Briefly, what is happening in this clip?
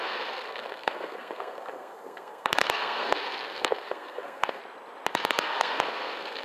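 Aerial fireworks bursting.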